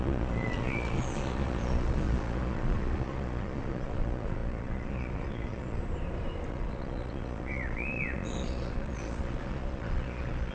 Wiewiórcza, Gdańsk, Poland - landing plane flyover, birdsong
LOM Mikrousi mounted binaurally, into a Tascam DR-100 mk3. An airliner jet landing at the nearby Lech Walesa Airport (GDN).
województwo pomorskie, Polska, 5 June